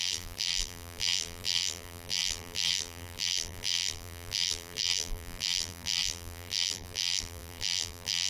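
A corncrake calling its rasping two-part 'crex crex', about one pair of rasps a second, repeated steadily.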